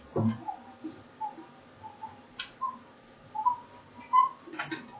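A few scattered sharp clicks of computer keyboard keys being typed, with faint short chirps between them.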